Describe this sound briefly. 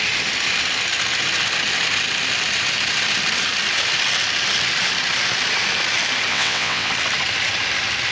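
Battery-powered TOMY/Trackmaster toy trains running on plastic track: the steady mechanical whir of their small motors and wheels, close by.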